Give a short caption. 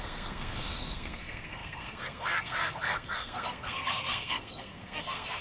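Waterfowl calling at a pond.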